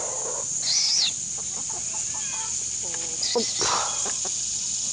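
Chickens clucking in short, scattered calls over a steady high drone of insects, with one brief higher-pitched call about a second in.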